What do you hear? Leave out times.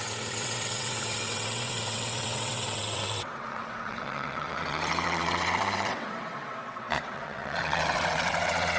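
Fiat 1300 DT tractor's six-cylinder diesel engine running steadily while ploughing, its sound sweeping slowly as the tractor moves past.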